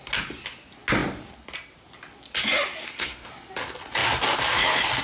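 Knife sawing through the crisp, crackly skin of a roasted pork leg, with a few sharp knocks in the first seconds, then a dense crunching crackle for the last second and a half.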